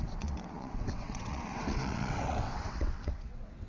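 A car passing on a mountain highway: tyre and engine noise that swells and fades in the middle, over a low wind rumble on the microphone.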